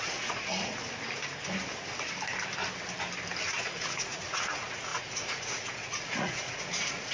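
Small dogs eating rice from a shallow metal tray: faint, irregular clicks and licks as mouths and tongues work over the tray.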